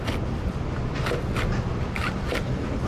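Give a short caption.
Large kitchen knife chopping onion and red chili peppers on a wooden cutting board: quick, irregular sharp knocks of the blade hitting the board, over a steady low hum.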